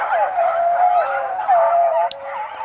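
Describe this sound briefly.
A pack of beagles baying in full cry as they run a rabbit's scent trail: many overlapping howling calls.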